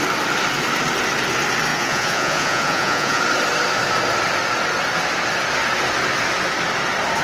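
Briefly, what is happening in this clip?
Marx 999 toy steam locomotive running around three-rail tinplate track, pulling a train of Lionel cars. Its motor whirs and its wheels roll on the steel rails in a steady rumble.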